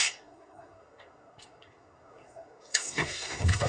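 Corded electric drill driving a screw through a wooden runner strip into the cabinet side, starting about two and a half seconds in and running on. A short, loud sharp noise comes just after the start.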